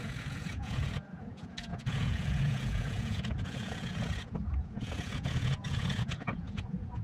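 400-grit sandpaper on a hand-held guided sharpener rasping back and forth along a rust-covered steel knife blade in repeated scraping strokes, grinding the rust off and raising a new edge. The strokes pause briefly a couple of times, and a sharp tap comes about six and a half seconds in as the scraping stops.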